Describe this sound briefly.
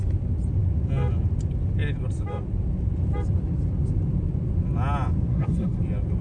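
Steady low road and engine rumble heard from inside a moving car.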